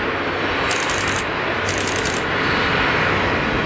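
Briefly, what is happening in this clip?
Two-car KiHa 40 diesel railcar train running past at a distance, its engines and running noise growing steadily louder as it comes nearer.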